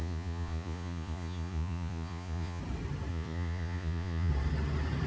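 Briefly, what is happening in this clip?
Street traffic noise.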